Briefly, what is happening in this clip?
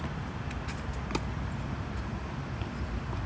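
Tennis ball struck by racquets in a rally on a hard court.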